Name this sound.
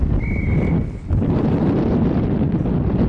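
wind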